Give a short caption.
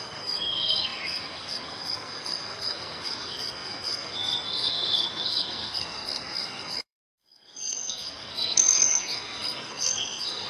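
Insects chirping in a steady, fast, even pulse.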